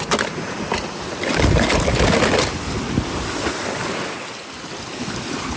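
Sea surf washing against rocks, with wind on the microphone making a heavier low rumble about two seconds in.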